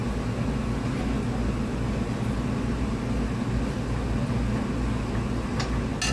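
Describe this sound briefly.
Steady low mechanical hum in a kitchen, with three sharp clicks from the cooking pot as cabbage leaves are pressed down in it.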